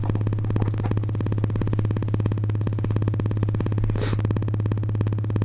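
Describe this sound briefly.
Steady low electrical hum.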